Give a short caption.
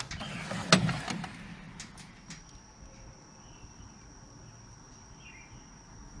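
Steel tool chest drawer sliding open on its rails, the hand tools inside rattling.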